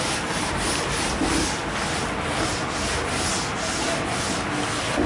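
Eraser wiping marker writing off a whiteboard: a steady rubbing made of quick, repeated back-and-forth strokes.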